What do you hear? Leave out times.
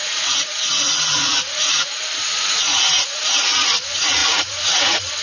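Angle grinder with a cut-off wheel cutting through a steel piece.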